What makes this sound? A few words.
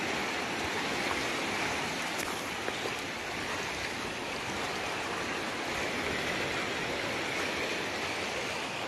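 ocean waves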